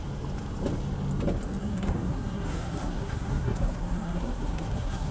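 Car driving along a wet lane, heard from inside the cabin: a steady low engine hum with tyre and road noise.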